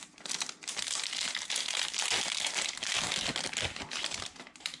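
Plastic trading-card pack wrapper crinkling and crackling in the hands in dense, irregular bursts, busiest through the middle and dying away near the end.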